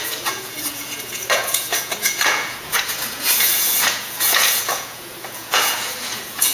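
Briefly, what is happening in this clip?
Aluminium tubes and frame connectors clinking and knocking against each other and the bench as they are handled and fitted together, in irregular clanks with short metallic ringing.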